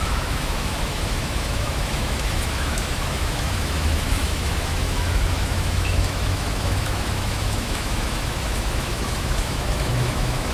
Stari Grad, rain falling on a fish-pond - P.Hektorovic's villa
echo of voices, rain, an ass; a fish-pond surrounded by arcades in the garden of the loveliest villa on the island, 16th century
Croatia, 28 August 1996